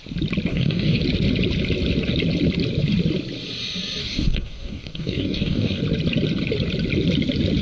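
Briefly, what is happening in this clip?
Scuba diver breathing through a Scubapro regulator underwater.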